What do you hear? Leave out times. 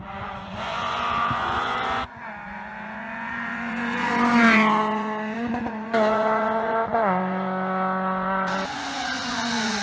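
Rally car engines revving hard as the cars accelerate, brake and change gear on a tarmac stage. The sound changes abruptly several times as one car's clip gives way to the next.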